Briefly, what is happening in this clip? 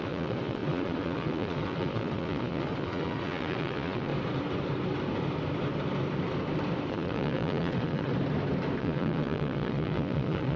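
PE250×1200 jaw crusher running, a steady mechanical rumble with a dense rattle and a low hum.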